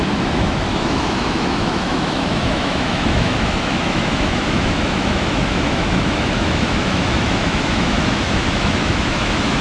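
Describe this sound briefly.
Burney Falls waterfall pouring into its plunge pool, a steady, dense rush of falling water with no let-up.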